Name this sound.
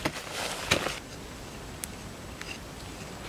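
hoe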